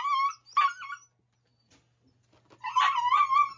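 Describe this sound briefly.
Japanese-breed dog whining in short, high, wavering cries while held on the exam table.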